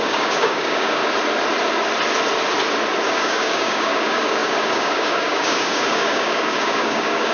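KMC 400 long-reach demolition excavator, built on a Hitachi 350, working: its diesel engine and hydraulics run at a steady drone under dense, rough noise, with a single short knock about half a second in.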